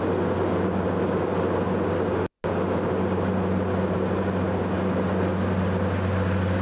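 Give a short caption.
Steady drone of an airliner's engines and airflow heard inside the cabin, with a constant low hum.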